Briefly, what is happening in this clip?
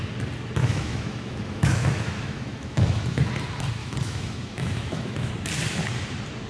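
Volleyballs being hit and bouncing on a hardwood gym floor.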